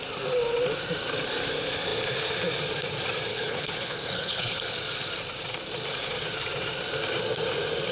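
Motorcycle running steadily at low speed along a lane, with road and wind noise and a few sharp clicks.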